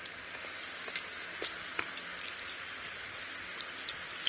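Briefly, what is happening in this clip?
Eating by hand from steel plates: fingers working rice and curry, with scattered small clicks and smacks over a steady hiss.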